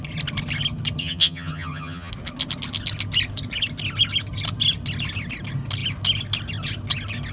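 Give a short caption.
A flock of budgerigars chattering and warbling.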